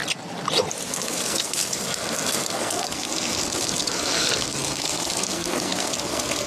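Pork belly and side dishes sizzling in hot oil on an iron griddle: a steady hiss with scattered small crackles.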